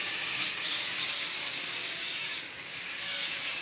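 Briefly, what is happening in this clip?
A steady low rumble with a few sharp taps.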